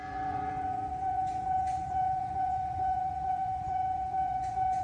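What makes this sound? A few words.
crossing bell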